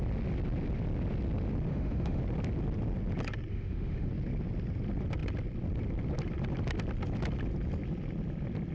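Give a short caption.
Heavy wind buffeting on the camera microphone of a mountain bike riding down a gravel road, with the bike rattling and knocking over the rough surface.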